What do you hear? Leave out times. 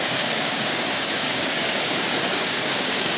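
Waterfall: water pouring over a rock ledge and splashing down, a steady loud rush.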